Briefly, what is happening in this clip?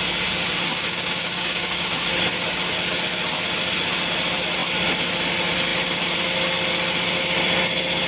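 Automatic spray-painting machine spraying cabinet doors: a steady hiss of the air spray guns over a low, steady machine hum.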